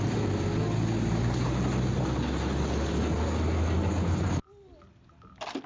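Diesel engine and road noise of an Isuzu FTR car-carrier truck driving by, a loud steady rumble with a low hum that cuts off suddenly about four and a half seconds in. After it, a much quieter stretch with a single sharp knock and a few faint clicks.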